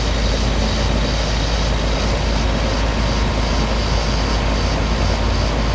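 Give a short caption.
2004 Goodman CKL 5-ton central air conditioner with a Copeland scroll compressor starting up.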